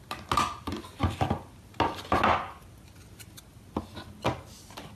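Cardboard trading cards being handled by hand: a string of short taps and flicks as the cards are shifted and knocked against each other, the loudest about two and a half seconds in, then two lighter ones near the end.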